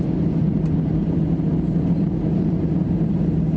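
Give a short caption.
Steady cabin drone inside an Airbus A320 airliner taxiing after landing, with the engines at idle, a constant low hum under a wash of air noise.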